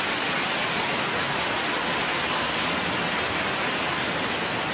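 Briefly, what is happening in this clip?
Heavy rain and rushing floodwater making a steady, even hiss.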